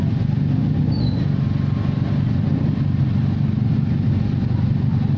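Steady low mechanical drone at an even level, a machine-like hum with no breaks or changes.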